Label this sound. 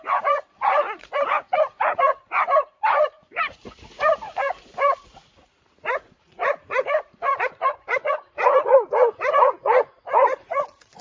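dog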